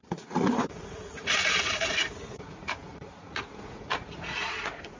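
Household gadgets being handled: a few short sliding rushes and several sharp, separate clicks and taps.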